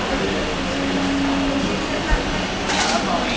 Guimarães, Largo da Oliveira - trashing bottles at Largo da Oliveira
abmience around one of the squares in the old part of Guimarães. people talking at tables, restaurant worker throwing out the trash, bells of the churches, homeless person shouting at tourists, old motorcycle passing by